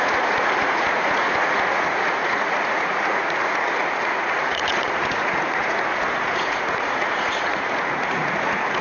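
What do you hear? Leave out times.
Audience applauding: a long, steady round of clapping.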